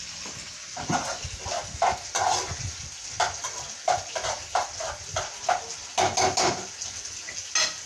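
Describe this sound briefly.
Minced meat frying in a pan for a ragù, a steady sizzle, with a utensil knocking and scraping against the pan as it is stirred.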